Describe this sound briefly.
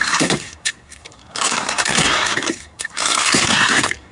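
Plastic toy playset and a toy car being worked by hand: repeated short bursts of plastic rattling and scraping.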